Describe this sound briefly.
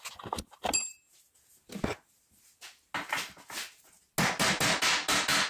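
Steel hammer beating a small steel part against a metal surface.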